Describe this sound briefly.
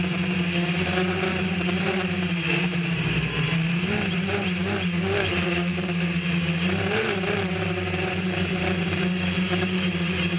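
DJI Phantom quadcopter's four electric motors and propellers whining, heard up close from the camera mounted on the drone.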